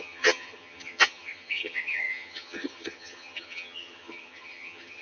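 Close mouth sounds of eating chicken curry by hand: two sharp wet smacks in the first second and a half, then softer chewing and sucking clicks. Birds chirp in the background.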